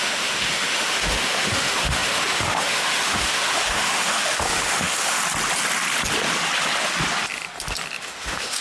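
Steady rush of a stream with footsteps thudding about twice a second; the water sound cuts off abruptly near the end, leaving the footsteps.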